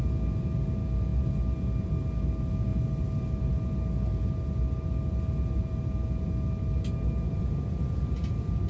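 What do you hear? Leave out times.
Cabin noise inside an Embraer 190 on approach: the steady roar of airflow and its two GE CF34 turbofans.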